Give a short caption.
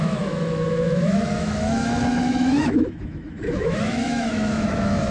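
iFlight Nazgul Evoque F5 five-inch FPV quadcopter's brushless motors and propellers whining, heard from the camera on board.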